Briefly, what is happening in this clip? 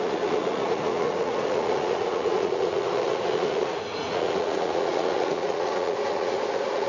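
Passenger train running, heard from inside the carriage: a steady rumble and drone with a held tone.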